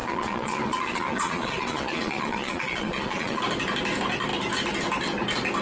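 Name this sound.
spoon stirring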